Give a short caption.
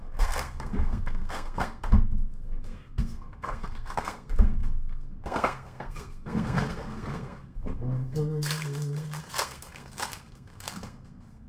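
Cardboard hockey-card retail box being slit open and its wrapped packs pulled out and handled: an irregular run of crinkling, tearing and scraping noises.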